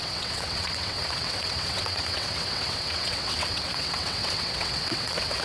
In the bamboo forest, Raindrop sound, Cicadas cries, Many leaves on the ground
Zoom H2n MS+XY
Puli Township, 水上巷, 17 September